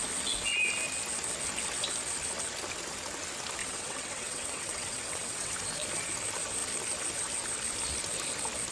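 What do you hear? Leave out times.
Woodland ambience: a steady water-like rushing under a constant high, thin insect drone, with short bird chirps.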